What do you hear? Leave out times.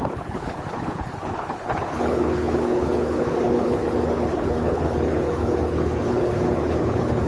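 Heavy machinery on an offshore rig deck droning steadily.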